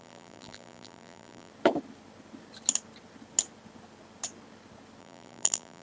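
Computer mouse button clicks over quiet room tone: a duller knock about one and a half seconds in, then a string of sharp clicks, several in quick pairs like double-clicks.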